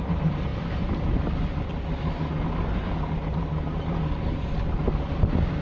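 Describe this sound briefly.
A RIB's outboard motor running steadily, with wind buffeting the microphone.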